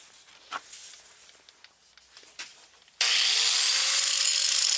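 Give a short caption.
A few light clicks as a cast iron casting is handled and clamped in a bench vise.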